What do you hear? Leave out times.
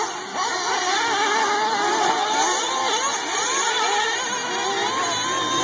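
Several nitro-powered radio-controlled cars running together, their small glow-fuel engines revving at high pitch, each rising and falling as the cars accelerate and back off.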